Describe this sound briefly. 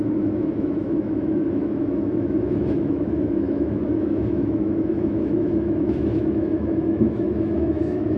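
Tram running along its rails, heard from inside the car: a steady rumble of the wheels on the track under a constant low hum.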